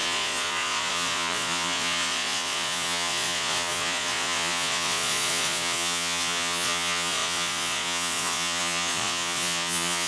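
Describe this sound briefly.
LGW 254 compact tractor's engine running steadily under load, driving a Glo-WC 10 PTO branch chipper as branches are fed in and chipped. The chipper's two knives cut the wood, and two hydraulic feed rollers pull the branches in.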